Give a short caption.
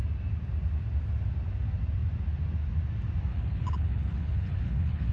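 Distant jet engines of a C-17 Globemaster III transport running on the runway, heard as a steady low rumble that grows slightly louder.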